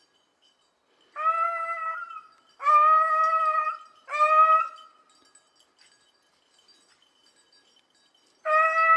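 A beagle gives four drawn-out bays: three in quick succession, then one more near the end. It is the hound's trailing voice as it runs the hare's track in to the downed snowshoe hare.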